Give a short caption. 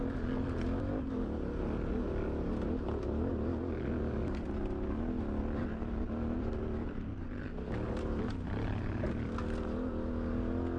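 Yamaha Ténéré 700's parallel-twin engine with a Mivv Dakar exhaust, ridden hard off-road, its pitch rising and falling with the throttle and gear changes.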